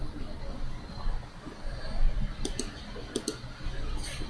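Computer mouse clicks: a few short sharp clicks in the second half, some in quick pairs like a button being pressed and released, while menus are worked in software.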